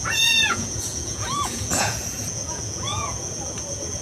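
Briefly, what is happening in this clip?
Kitten meowing repeatedly, about six short high meows.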